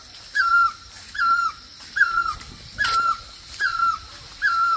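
A dog whining in short, high, falling whines, about once a second.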